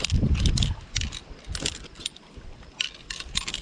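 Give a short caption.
Small metal shovel digging into dry, sandy, stony soil: a series of irregular scrapes and crunches as the blade bites in and the dirt is thrown aside.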